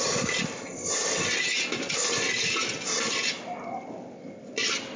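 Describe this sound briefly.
Steel ladle stirring milk and roasted vermicelli in a brass pot.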